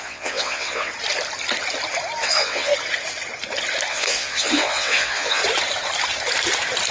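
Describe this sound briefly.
Small lake waves lapping and washing against rocks at the shoreline, a soft steady splashing.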